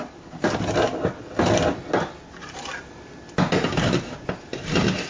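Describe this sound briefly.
Manual can opener being clamped onto a can of corn and cranked to open it.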